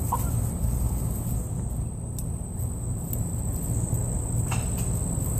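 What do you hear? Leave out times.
Chickens clucking softly now and then, over a steady high-pitched insect drone.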